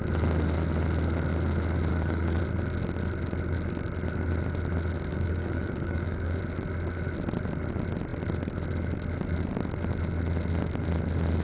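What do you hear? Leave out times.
Yamaha Lagenda 115Z's single-cylinder four-stroke engine running steadily at cruising speed, mixed with wind and road noise on an onboard camera.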